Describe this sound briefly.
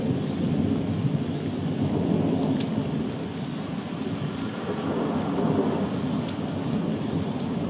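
Continuous rolling thunder, a low rumble that swells and fades in several waves without a break, over steady falling rain with a few sharp drop ticks.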